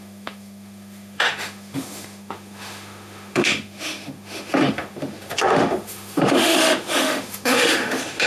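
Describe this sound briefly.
Aluminium rip fence and stop block of a homemade table saw being handled: several bursts of metal sliding and scraping on the aluminium rails.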